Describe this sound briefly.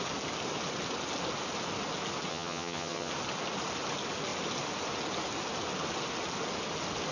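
Steady heavy rain falling, an even unbroken hiss.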